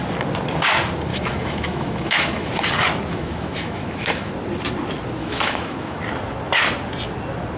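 Scattered short scrapes and clicks, about eight of them and a few quite loud, as a crashed Titan 450 RC helicopter is picked up and handled on concrete; its motor and rotor are not running.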